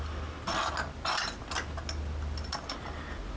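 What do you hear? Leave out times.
Light metallic clicks and scrapes at irregular intervals, as small metal parts are fitted by hand into a motorcycle's front wheel hub.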